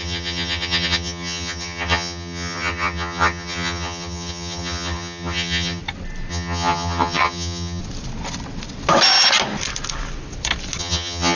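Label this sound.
electric bell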